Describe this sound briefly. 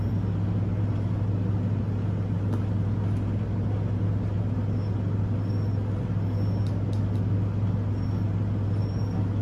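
Steady low mechanical hum, even throughout.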